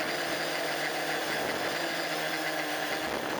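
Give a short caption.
Drone's electric motors and propellers buzzing loudly and steadily in flight, heard close up from its onboard camera, the pitch wavering up and down as the motor speeds change.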